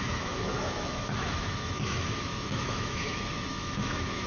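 A basketball bouncing on a gym floor, five separate thuds at uneven intervals with a short echo after each, over a steady background hum.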